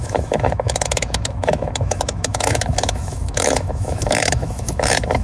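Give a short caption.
Ratchet wrench with an 8 mm socket clicking as it drives a self-tapping screw holding the blower motor into its plastic housing.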